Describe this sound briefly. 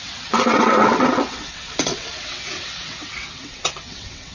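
Hot oil sizzling steadily as wheat-flour and jaggery fritters deep-fry in an aluminium kadhai, with a wire skimmer clinking and scraping against the pan.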